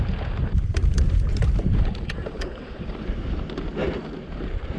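Wind buffeting the microphone over a mountain bike's knobby tyres rolling down a dry dirt singletrack, with a run of sharp clicks and rattles about a half to two seconds in.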